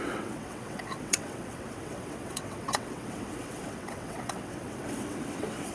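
Scattered light clicks of brass tweezers and small brass watch parts touching as a bridge is set onto a pocket watch movement, the sharpest about a second in, after a brief soft rustle of handling at the start.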